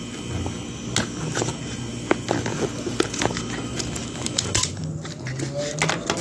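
Hands fumbling at a refrigerator's defrost timer to advance it into the defrost cycle: scattered clicks and rustling over a low hum, with a sharper click nearly five seconds in.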